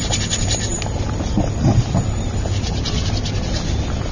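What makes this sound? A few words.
rooster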